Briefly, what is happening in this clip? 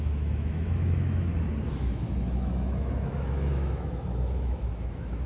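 City street traffic.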